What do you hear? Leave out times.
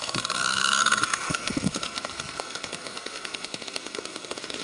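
Small single-cylinder engine of a child's mini dirt bike being ridden.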